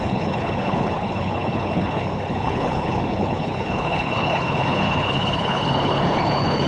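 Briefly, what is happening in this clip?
Electric outboard motor pushing an inflatable boat along at steady speed.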